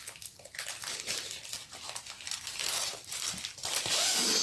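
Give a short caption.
Plastic packaging of a diamond painting kit crinkling and rustling as it is handled and opened, a run of small crackles.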